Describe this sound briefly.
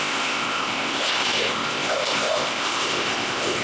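Steady background noise.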